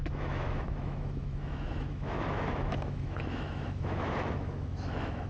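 Suzuki Hayabusa GSX1300R inline-four engine running steadily at low revs as the bike rolls slowly. Repeated short rushes of noise sound over it every second or so.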